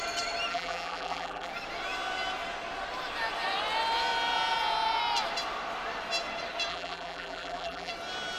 Dr. Lavista, Doctores, Cuauhtémoc, Ciudad de México, CDMX, Mexiko - Lucha Libre Arena Mexico
In Mexico City there are two official arenas where you can watch Lucha Libre. One is the huge Arena de México and the other is the Arena Coliseo.